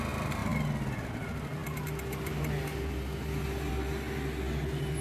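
Honda EP1000 portable generator engine running. About a second in, its pitch drops and then holds at a lower steady drone.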